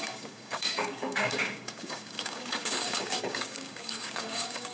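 Sheets of paper rustling and crinkling as they are folded and handled, with scattered light taps and one sharp click a little under a second in.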